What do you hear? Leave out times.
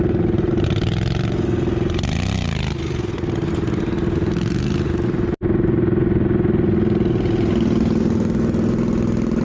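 Small garden tractor engine running steadily as the tractor is driven down a steep dirt slope, its pitch wavering with the throttle.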